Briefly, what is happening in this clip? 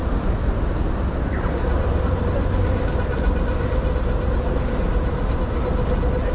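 City street traffic.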